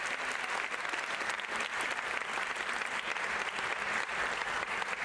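Theatre audience applauding: dense, steady clapping.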